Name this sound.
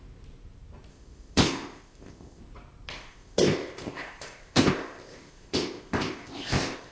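tap shoes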